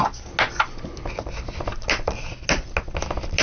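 A bone folder rubbed along the fold of a heavy cardstock tag to sharpen the crease, making a few short, sharp scrapes over about three seconds.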